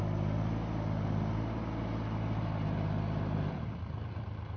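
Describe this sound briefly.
Timberjack 225 cable skidder's diesel engine revving up and falling back again and again as the machine moves and turns.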